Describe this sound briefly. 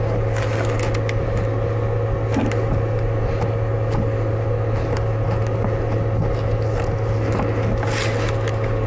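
A hand rubbing and pressing a self-adhesive magnetic sheet flat onto a 3D printer's bed.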